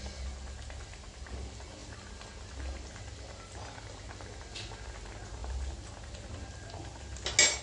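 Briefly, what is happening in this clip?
Egg curry gravy simmering in a steel kadai, bubbling over a low steady hum.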